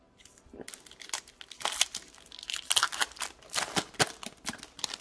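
Wrapper of an Upper Deck Artifacts hockey card pack being torn open and crinkled by hand: a dense run of sharp crackles starting about half a second in.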